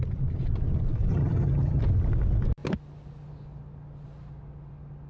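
Vehicle driving a rough dirt road, heard from inside the cab as a loud low rumble. It cuts off abruptly about two and a half seconds in, leaving a much quieter steady low hum.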